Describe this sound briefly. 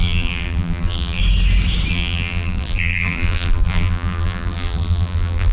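Birds chirping over a steady low outdoor rumble.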